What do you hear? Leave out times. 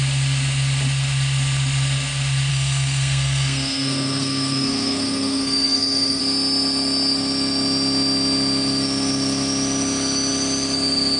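Doosan horizontal machining center full-slotting steel with an end mill: a loud, steady drone of spindle and cut.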